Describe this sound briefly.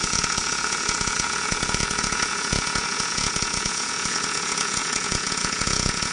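Robotic MIG welding arc on thin mild-steel radiator tubing, fed by an Aotai spatter-free welding power source, crackling steadily as the torch travels along the seam.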